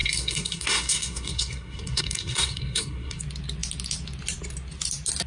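A quick run of crisp clicks and crackles from something being handled, with the loudest snap about half a second in, stopping shortly before the end.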